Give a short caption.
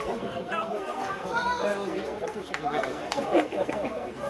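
Several voices of players and spectators at an amateur football match talking and calling out over one another.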